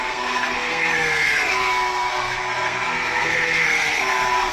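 MotoGP racing motorcycles with 1000 cc engines running hard on track. Several engine notes overlap, and the pitch drops about two seconds in and again about four seconds in.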